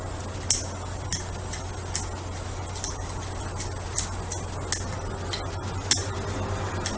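Light, irregular clicks and taps of a hand fitting a plastic arm adapter onto a child's bike handlebar, over a steady low hum.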